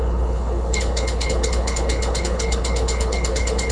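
Icom IC-7300 transceiver's internal antenna tuner relays clicking in a fast, even train of sharp clicks, about eight a second for some three seconds, as the tuner steps to match the antenna.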